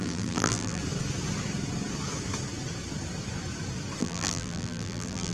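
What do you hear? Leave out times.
Steady low background rumble.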